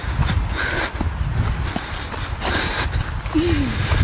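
Footsteps on a grassy dirt track, a few scattered soft steps over a steady low rumble of wind on the phone's microphone.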